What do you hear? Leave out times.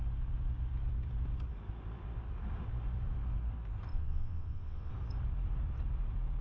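Cat wheel loader's diesel engine running, heard from inside the cab.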